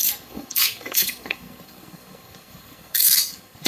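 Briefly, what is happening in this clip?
Cardboard toy box being handled and opened: a series of short rubbing and scraping strokes of cardboard sliding against cardboard and hands.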